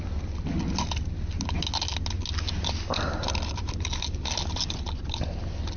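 Irregular sharp clicks and metallic rattles of a minnow wobbler's treble hooks being worked loose from a pike's mouth. The lure is a copy of the Megabass Vision 110 jerkbait.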